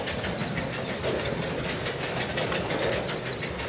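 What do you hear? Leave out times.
A steady hiss with light crackling throughout, and faint voices of onlookers now and then.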